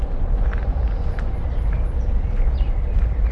Kreuzberg, Berlin, Germany - und was ist das den? atombombe? ...
... was a comment of a man siting on a bench, as a reaction on my appearance, while slow walking on sandy pathway close to the canal with recorder in my hand and microphones on my head
Berlin, Deutschland, European Union, 16 May 2013, 20:00